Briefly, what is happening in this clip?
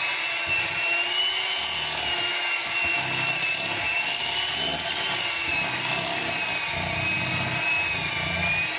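Handheld electric mixer running continuously, its beaters working through a thick cream cheese and marshmallow fluff filling. A steady motor whine whose pitch wavers slightly up and down as the load on the beaters changes.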